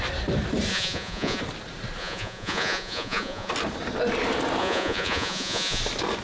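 A metal filing-cabinet drawer full of index cards pulled open, sliding out on its metal runners in a noisy stretch about four seconds in. Before it come several sharp knocks.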